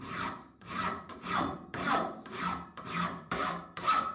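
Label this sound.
metal file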